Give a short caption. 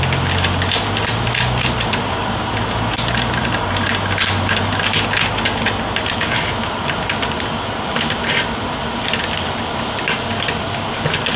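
Scattered small clicks and taps of a screwdriver and metal parts on the inside unit of an ID Lock smart door lock as it is handled and assembled, with a few sharper knocks now and then.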